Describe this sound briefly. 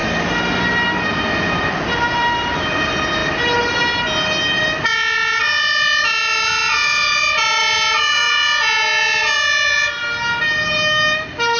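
German two-tone sirens (Martinshorn) of fire engines on an emergency run, each stepping back and forth between two pitches, with more than one horn overlapping out of step.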